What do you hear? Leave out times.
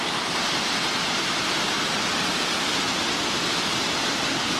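Freight trains rolling past close by: a steady, loud rumble and rush of wagons running over the rails.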